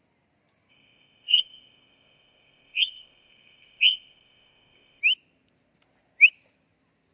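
A person whistling five short, quick rising notes about a second or so apart, a call used to coax a nesting drongo into raising its head. A faint steady insect trill runs underneath.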